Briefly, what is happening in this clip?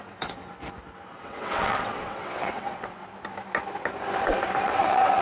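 Metal clinks and knocks as the scooter's CVT front drive pulley and roller housing are pulled apart by hand.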